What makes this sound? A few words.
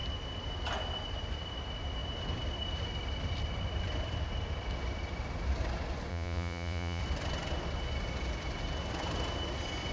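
diesel locomotive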